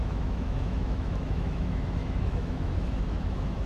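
Steady low rumble with a faint hum from the docked cruise ship Diamond Princess's onboard machinery, heard close alongside the hull.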